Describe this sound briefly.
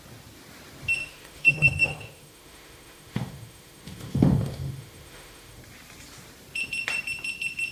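Mouse squeaking.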